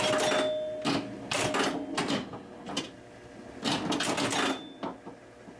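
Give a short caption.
Williams Fun Fest electromechanical pinball machine in play: irregular bursts of fast mechanical clicking and clatter from its score reels, relays and coils, with short ringing tones among them.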